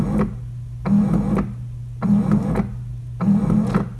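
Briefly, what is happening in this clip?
Keurig single-cup coffee maker brewing.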